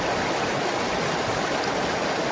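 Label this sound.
running water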